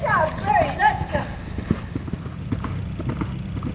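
A person's high voice calls out in a short burst of rising and falling shouts, followed by a horse's hoofbeats on turf as it gallops away after a cross-country fence.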